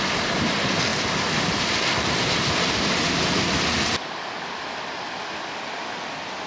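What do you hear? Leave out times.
Outdoor clips that change abruptly several times: a Nissan Patrol 4x4's engine running.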